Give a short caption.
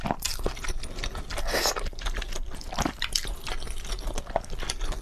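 A person slurping wide, sauce-coated flat noodles and chewing them wetly, in quick irregular mouthfuls.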